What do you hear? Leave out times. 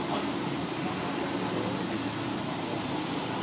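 Steady outdoor background noise: an even hiss with a thin, steady high-pitched whine above it and no distinct events.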